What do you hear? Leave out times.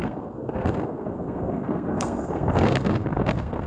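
Strong wind buffeting the microphone of a phone filming from a moving motorbike, over a steady low rumble from the ride, surging in repeated gusts.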